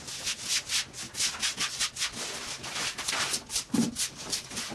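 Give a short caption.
Scattered light clicks and scrapes.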